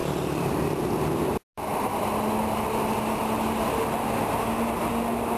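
Steady city street traffic noise with a low engine hum. The sound cuts out for a moment just under one and a half seconds in.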